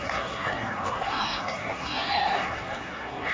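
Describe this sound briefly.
Spectators at a track relay talking and calling out over one another.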